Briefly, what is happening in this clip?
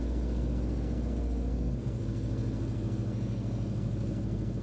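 2004 Subaru Impreza WRX STi's turbocharged 2.5-litre flat-four being cold-started.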